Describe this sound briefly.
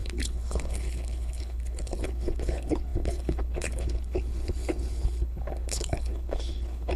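Close-miked mouth sounds of a man biting into and chewing pepperoni pizza: a steady run of wet chews, smacks and short sharp clicks.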